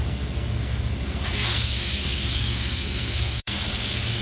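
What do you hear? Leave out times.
Hurco VMX 64 vertical machining centre running.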